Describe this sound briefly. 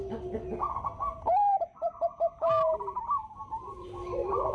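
Bangkok-strain perkutut (zebra doves) cooing.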